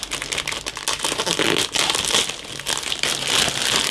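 Clear plastic bag crinkling and rustling in irregular crackles as a large plastic model-kit sprue is worked out of it by hand.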